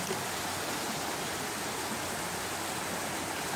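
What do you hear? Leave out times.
Steady rushing of river water flowing strongly over a low weir.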